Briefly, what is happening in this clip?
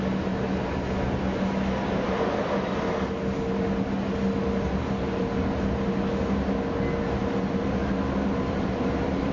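Metro-Cammell Class 465 Networker electric multiple unit heard from inside the carriage while running at speed: a steady hum of several held tones from the traction equipment over the rumble of wheels on rail.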